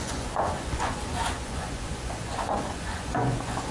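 A few short knocks and small splashes from a photographic developing tray as the developer is agitated over a print, three or four in all, each ringing briefly.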